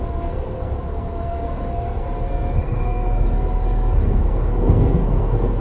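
Tram running along its track, a steady rumble of wheels on rails under the whine of its electric traction motors, the whine rising slowly as it picks up speed. The rumble grows louder about five seconds in.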